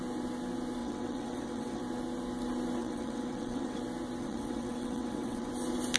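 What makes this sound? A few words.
mains hum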